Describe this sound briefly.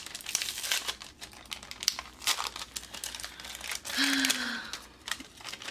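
A translucent paper envelope of stickers crinkling as it is handled and opened, with dense, irregular crackles.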